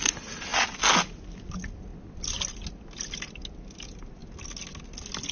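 Antifreeze being poured into a Honda Magna 250's coolant expansion tank, splashing and gurgling in short irregular spurts as the tank is topped up to the level mark.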